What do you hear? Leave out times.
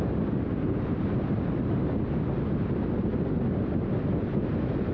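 Car driving along a road.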